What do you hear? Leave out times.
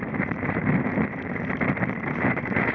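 Storm-force wind blowing hard across the microphone on a sailing yacht's deck, mixed with the rush of breaking seas. Loud and steady.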